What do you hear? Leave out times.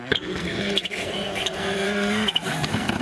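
Rally cars' turbocharged engines at high revs passing on a gravel stage.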